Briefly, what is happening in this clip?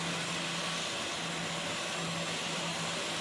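Boeing 737-800's CFM56 jet engines running steadily as the airliner taxis.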